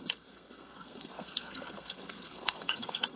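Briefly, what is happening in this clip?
Irregular clicks, taps and scrapes of a metal ladle and cookware being handled over a small wood fire.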